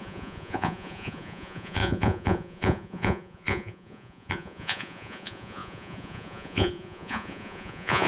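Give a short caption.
Wooden spoon knocking against a glass mug.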